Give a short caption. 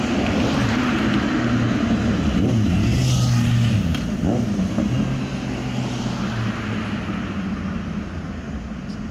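Road traffic.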